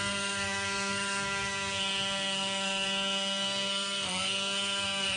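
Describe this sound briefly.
FROG 249BB model diesel engine, a small two-stroke, running at high speed on a nylon 9x4 propeller with a steady high-pitched buzz.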